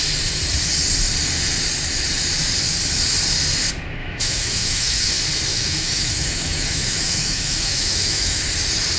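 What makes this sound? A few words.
spray gun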